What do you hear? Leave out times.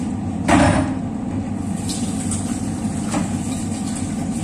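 Kitchen handling noises over a steady low hum.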